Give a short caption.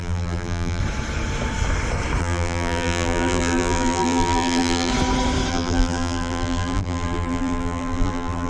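Outdoor ambience with a steady low rumble.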